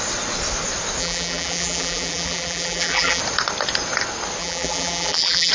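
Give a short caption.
A vervet monkey chewing and handling a green rubber balloon: scattered rubbery squeaks and small taps.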